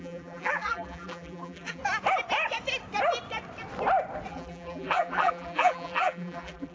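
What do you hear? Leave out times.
A dog barking in many short barks at an irregular pace.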